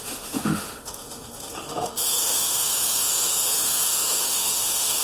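An aerosol spray can hissing in one continuous spray of about three seconds onto the plates of an electric contact grill, starting and stopping abruptly. A faint knock or two comes before it.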